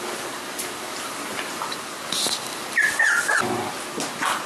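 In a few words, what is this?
puppy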